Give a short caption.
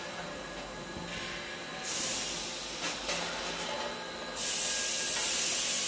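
Steel wheel rim roll forming machine running, with more factory machinery around it.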